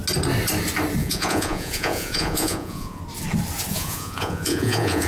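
Ratchet wrench clicking in quick back-and-forth strokes as it works the cover bolt on a heating oil tank's fuel filter, with a few low knocks. In the second half a faint tone dips and then rises.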